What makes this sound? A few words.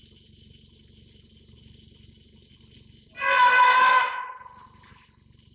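elephant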